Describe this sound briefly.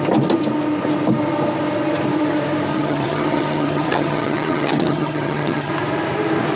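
A steady mechanical hum holds one constant pitch throughout. It is broken by a few sharp clicks and knocks as a race car's quick-release steering wheel is handled and fitted into place.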